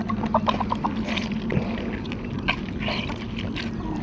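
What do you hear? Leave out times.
Hands squeezing and kneading soaked oats in a plastic bowl of water, making irregular wet squishes, drips and small splashes as the starch is worked out into a milky oat wash.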